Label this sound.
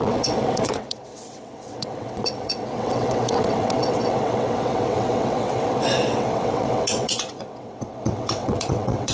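spoon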